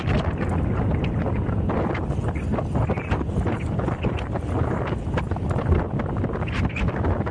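Wind buffeting the microphone: a loud, continuous low rumble with irregular crackles and clicks throughout.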